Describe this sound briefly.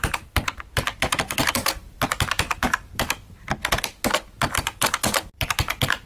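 Computer keyboard being typed on hard and fast: rapid runs of sharp key clicks broken by short pauses.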